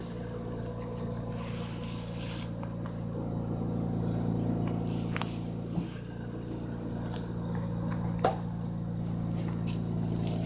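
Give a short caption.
Guinea pigs chewing dried forage close up.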